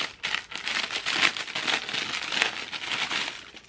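Plastic packaging crinkling and crackling as it is handled and opened, dying away shortly before the end.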